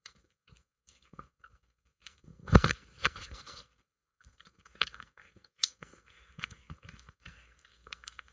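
Close-up eating sounds of a person eating spoonable yogurt from a plastic cup: scattered small clicks and wet mouth sounds, with a louder clatter about two and a half seconds in.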